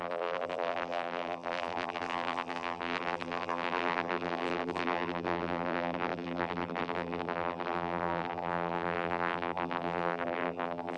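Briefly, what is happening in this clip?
Chengdu J-10 fighter jet engine, a steady loud rushing roar as the single-engine jet flies aerobatic manoeuvres.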